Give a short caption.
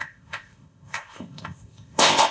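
Chalk on a chalkboard while writing: a run of short taps and clicks as letters are formed.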